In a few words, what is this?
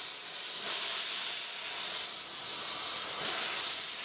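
steam locomotive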